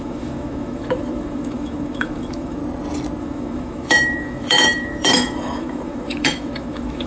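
A spoon clinking against a soup dish while eating. There are three sharp clinks about half a second apart, each with a short ring, then a fainter clink a second later.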